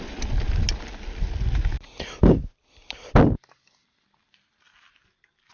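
Low steady rumble of a 2019 Trek X-Caliber 9 mountain bike rolling over a dirt road, heard through the bike-mounted camera. About two seconds in it cuts off. Two loud thumps follow about a second apart, then near silence.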